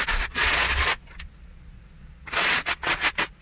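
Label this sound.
Lego bricks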